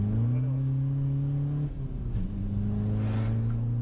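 Tuned VW Bora 1.9 TDI four-cylinder turbodiesel accelerating hard, heard from inside the cabin. The engine note climbs, drops about two seconds in at a gear change, then climbs again.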